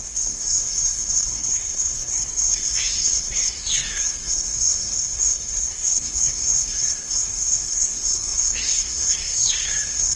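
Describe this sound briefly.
A steady, high-pitched pulsing insect chorus.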